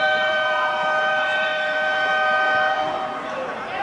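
A horn sounding one long, steady two-tone blast of about three seconds that starts abruptly and fades out.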